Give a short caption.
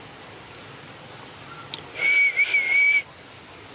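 A person whistling.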